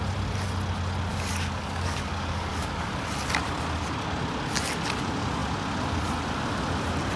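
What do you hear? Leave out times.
Mercedes-Benz Sprinter 4x4 van's engine idling steadily with a low, even hum, and a few faint ticks scattered through it.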